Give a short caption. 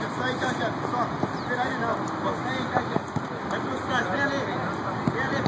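Distant, overlapping voices of footballers calling out on a training pitch, with several short sharp thuds of a football being kicked.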